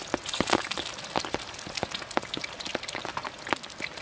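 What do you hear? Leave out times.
Rain falling: an irregular patter of sharp drop taps over a light hiss.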